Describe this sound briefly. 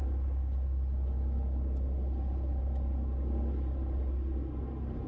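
Sportfishing boat's engine running with a steady low drone, with water rushing along the hull.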